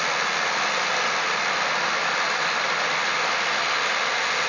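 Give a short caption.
Small twin-engine turboprop airliner's engines running steadily as it turns on the apron, a loud even hiss.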